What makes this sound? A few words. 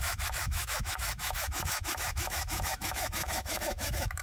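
hand saw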